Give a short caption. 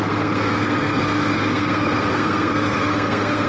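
Heavy-haul Volvo truck diesel engines running steadily under heavy load, hauling a multi-axle trailer with an over-dimensional load over a railway crossing.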